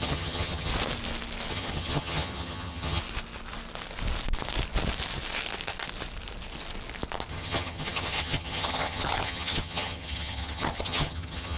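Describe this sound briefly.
Bubble wrap twisted and squeezed by hand: crinkling plastic with irregular sharp pops of bursting bubbles, a handful much louder than the rest.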